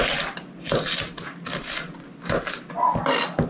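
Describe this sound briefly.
Kitchen knife slicing a sweet red bell pepper on a plastic cutting board: a run of irregular knife strokes tapping through the pepper onto the board.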